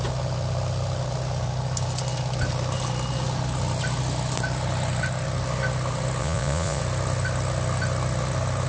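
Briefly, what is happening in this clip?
Car engine idling, heard from inside the car's cabin.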